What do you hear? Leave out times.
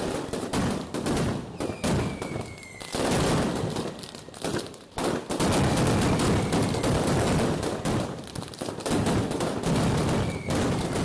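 Mascletà firecrackers (masclets) going off in a dense, unbroken barrage of loud bangs.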